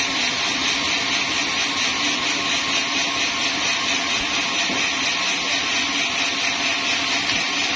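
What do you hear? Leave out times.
Sawmill band saw running steadily with a high whine and a fast, even pulsing.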